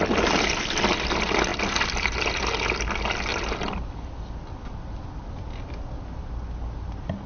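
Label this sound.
pouring water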